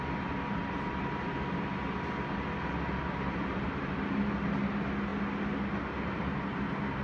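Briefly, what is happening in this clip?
Odakyu 2000 series electric train running at speed, heard inside the car: a steady running noise from the wheels and VVVF traction equipment.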